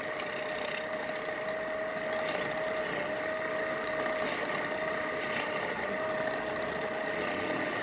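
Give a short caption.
A custom-built wood lathe running steadily with a continuous whine while a hand-held chisel scrapes and cuts into a spinning wooden bed leg.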